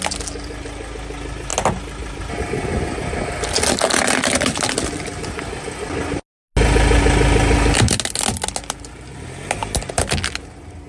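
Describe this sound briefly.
Hard plastic toys cracking and snapping under a car tyre rolling over them on asphalt, a string of sharp cracks over the low rumble of the tyre and car.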